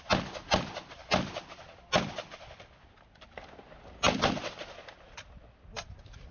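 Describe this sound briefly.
Semi-automatic rifle fired in a quick string of about six shots.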